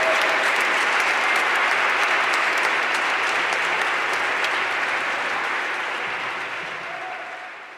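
Audience applauding, fading out over the last few seconds.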